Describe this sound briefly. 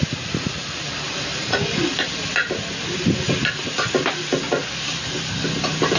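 Seasoning (sazón) sizzling in hot oil in a caldero over a wood fire: a steady frying hiss broken by scattered sharp clicks and knocks.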